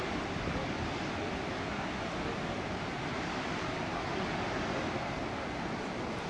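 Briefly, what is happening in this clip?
Steady rush of wind and ocean surf, an even noise without breaks.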